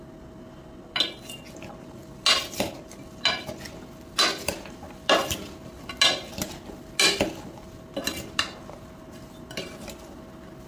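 Two plastic serving spoons tossing diced raw vegetables in a ceramic-coated frying pan. They knock against the pan about once a second, with softer clicks between, and start about a second in.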